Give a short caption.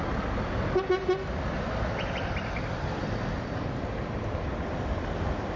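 Diesel lorry tractor units running steadily as they drive past one after another. Several short horn toots sound over the engines.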